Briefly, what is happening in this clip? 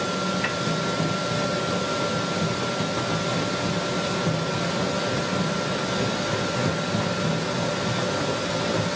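Combined corn flour mill machine running steadily while milling maize, a loud even whir with a constant high whine over it.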